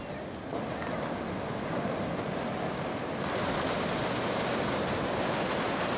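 Ocean surf breaking and washing up the beach, a steady rush of noise that grows louder about half a second in and again past halfway, each time with a brief click.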